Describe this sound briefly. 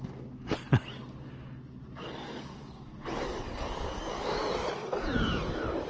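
Traxxas Maxx V2 RC monster truck with a Castle 1520 1650kv brushless motor on 6S, driven in throttle bursts through grass. The motor whine rises and falls with each burst, over a steady low hum.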